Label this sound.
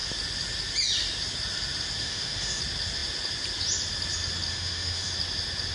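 insects and bird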